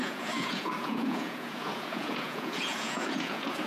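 Low room noise in a meeting hall: scattered shuffling, rustling and small knocks from people moving about, with a few faint, indistinct murmurs.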